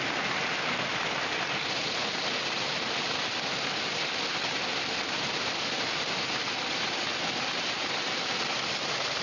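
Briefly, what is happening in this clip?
Heavy hail pelting down onto the street, a wall and hedges: a loud, steady, dense rush of hailstone impacts that never lets up.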